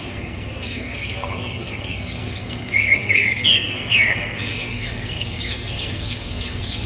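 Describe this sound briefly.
Small birds chirping and twittering.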